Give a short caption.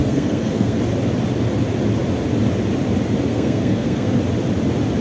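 Steady rushing of water pouring over a small waterfall into a river pool, an even, unbroken roar that doesn't change.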